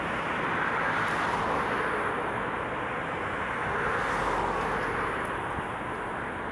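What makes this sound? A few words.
vehicle noise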